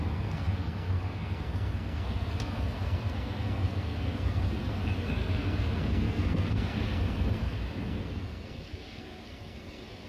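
Wind buffeting the microphone: a rough low rumble that eases off about nine seconds in.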